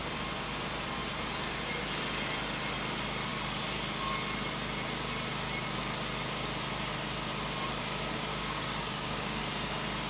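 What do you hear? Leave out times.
TimberKing B-20 portable band sawmill sawing through a walnut log: its engine runs steadily under load as the band blade cuts a board.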